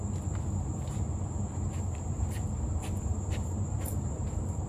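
Crickets trilling steadily in a high, unbroken drone over a low, steady hum, with a few light clicks and taps scattered through.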